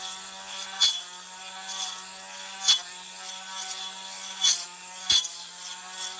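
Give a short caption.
Handheld electric grass trimmer with a toothed disc blade.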